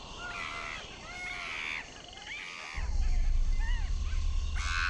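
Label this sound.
chimpanzee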